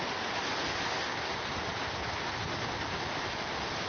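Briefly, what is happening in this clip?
Water pouring over a small concrete weir from a pond into the channel below: a steady rushing splash.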